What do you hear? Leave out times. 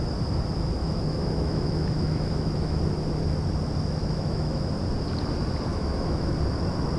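Steady outdoor noise on open water, mostly wind on the microphone, with a constant thin high-pitched tone above it.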